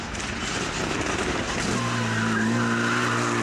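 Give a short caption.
Mitsubishi Lancer Evolution X rally car's turbocharged four-cylinder engine at full throttle, revving up through the gears with the pitch climbing and dropping at each shift.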